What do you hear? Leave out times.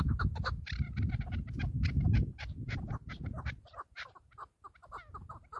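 Chukar partridges calling.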